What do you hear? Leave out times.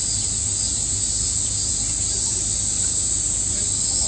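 Steady, high-pitched drone of cicadas singing in chorus, with a low rumble underneath.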